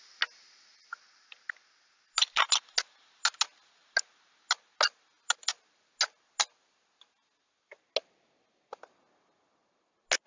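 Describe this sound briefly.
Aluminium soda cans clicking and clinking as they are set one on top of another, in scattered sharp taps with pauses between.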